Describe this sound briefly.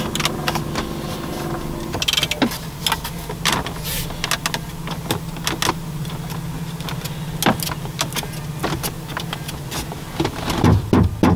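Hands pressing, poking and tapping the interior trim of a 2004 Cadillac XLR, giving many small clicks, creaks and squeaks of plastic panels and leather.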